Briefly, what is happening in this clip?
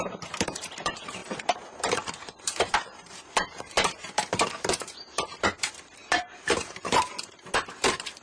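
Pieces of split firewood knocking and clattering against each other.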